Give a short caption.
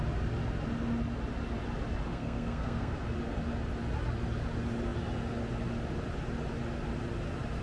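Electric commuter train running in the station: a loud, steady rumble with a steady hum.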